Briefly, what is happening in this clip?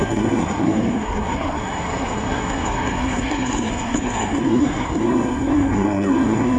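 Husqvarna TE300i single-cylinder two-stroke dirt bike engine being ridden hard, revving up and dropping back again and again as the throttle opens and closes, under a steady rushing noise.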